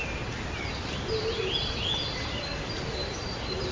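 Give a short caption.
Forest songbirds singing.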